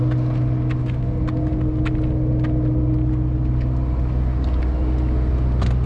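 Parked motorhome running with a steady low mechanical hum, over scattered sharp clicks of footsteps on asphalt.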